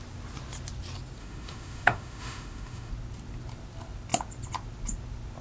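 Small plastic clicks and taps of makeup tubes and caps being handled over a faint steady low hum. There are two sharp clicks, about one and a half seconds in and again about four seconds in, with lighter ticks in between, as a liquid eyeliner pen is taken up and opened.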